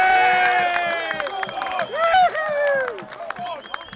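Several people shouting and cheering at once to celebrate a goal, long held yells at different pitches, loudest at the start and trailing off, with a fresh shout about two seconds in.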